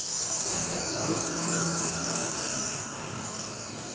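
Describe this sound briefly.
RC buggy driving on asphalt: a high motor whine that rises and falls with the throttle over a steady rough rolling noise of wheels on the road.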